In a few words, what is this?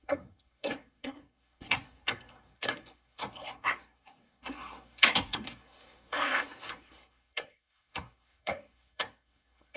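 clothes hanger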